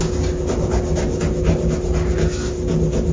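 Three-blade disposable razor scraped quickly up and down over the embroidery on a cotton chef jacket, shaving off the stitching threads. It makes a faint, rapid scratching.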